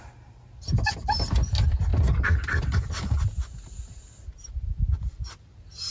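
French bulldog shifting about in a wire dog crate, breathing noisily with a few short whines, along with clicks and light rattles from the crate. The sounds cluster between about one and three and a half seconds in, with another brief rustle near the end.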